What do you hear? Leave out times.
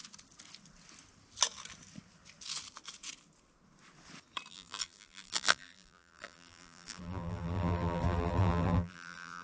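Light clicks, crunches and crackles of hard frozen snow being packed into a small metal pot over campfire coals.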